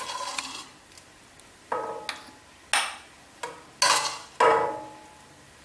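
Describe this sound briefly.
Hot mandarin jam being spooned into a glass jar held over a stainless steel pot: a utensil clinks and scrapes against the jar and the pot in a string of separate knocks, each ringing briefly, with quiet gaps between them.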